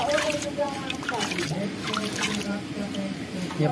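A hand mixing flour and water into dough in a steel bowl, with scattered soft clicks from the wet mix and the bowl, while voices talk at moderate level over it.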